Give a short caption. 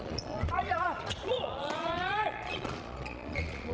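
Badminton played across several courts in a large, echoing sports hall: many sharp racket strikes on shuttlecocks, mixed with players' and spectators' voices and calls.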